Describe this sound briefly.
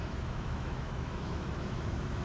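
Steady road traffic noise from vans, cars and motor scooters passing along the street, an even rumbling hum with no single event standing out.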